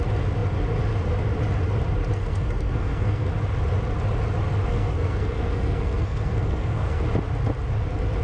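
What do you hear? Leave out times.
Wind rushing over the microphone of a camera riding in a bicycle road race at speed: a loud, steady low rumble.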